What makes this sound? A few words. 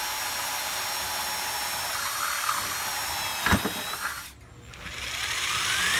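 jigsaw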